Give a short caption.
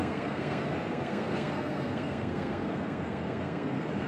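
Siemens R160B subway car running at speed through a tunnel on the express track, heard from inside the car: a steady loud rumble of wheels on rail with scattered clicks over the rail joints.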